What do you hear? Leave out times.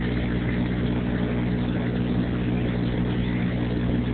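Steady low electrical hum with an even hiss over it.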